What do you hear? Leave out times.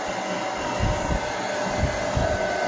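Pink handheld hair dryer blowing steadily with a constant whine, drying a dog's wet coat.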